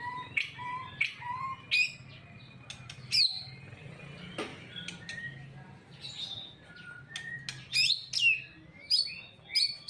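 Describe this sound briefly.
White-rumped shama (murai batu) singing.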